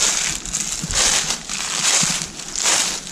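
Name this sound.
footsteps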